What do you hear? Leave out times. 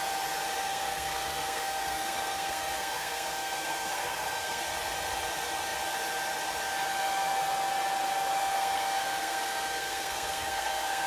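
Handheld hair dryer switched on.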